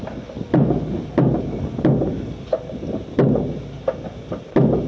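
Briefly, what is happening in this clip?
Drill squad's boots stamping and marching in unison on a concrete parade square, a steady rhythm of heavy thuds with sharp clicks from rifles being handled in drill.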